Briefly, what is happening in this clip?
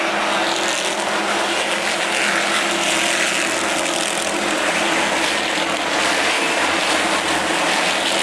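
A pack of late model stock cars' V8 engines running together at racing speed, a loud steady drone of many engines at once.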